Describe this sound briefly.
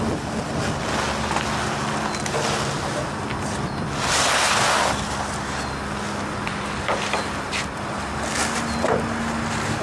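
A steady low motor hum.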